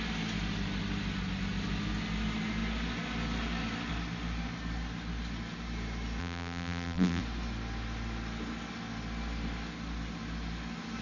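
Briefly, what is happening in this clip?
Engine of earth-moving machinery hauling fill, running steadily out of view.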